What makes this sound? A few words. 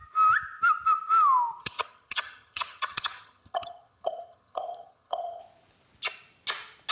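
parakeet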